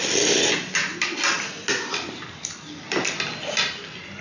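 Mukbang eating sounds: a sharp slurp of jhol broth from a spoon right at the start, then chewing and mouth noises, with a scatter of sharp clicks from forks and spoons on ceramic plates and a soup bowl.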